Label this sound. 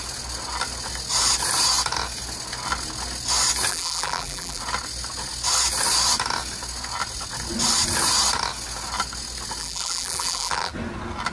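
servo motor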